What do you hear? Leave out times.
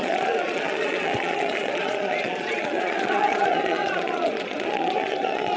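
Football crowd.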